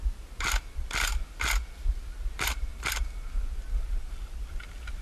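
Airsoft rifle firing five single shots: three about half a second apart, then a pause of about a second, then two more.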